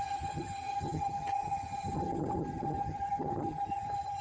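Heli electric counterbalance stacker running: a steady, even-pitched electric motor whine, with low clunks and rattles from the truck around the middle.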